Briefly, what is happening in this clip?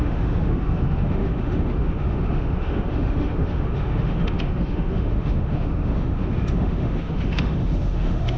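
Steady wind rumble on the microphone with road and engine noise from a moving vehicle.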